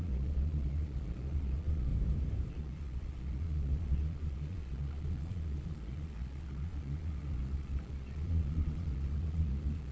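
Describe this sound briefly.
A long rolling thunder rumble over steady rain, picked up by a phone's microphone.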